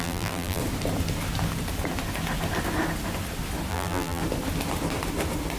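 Rapid, irregular light pattering and rustling from a person on a yoga mat shaking raised arms and legs loosely in the air, with many small taps.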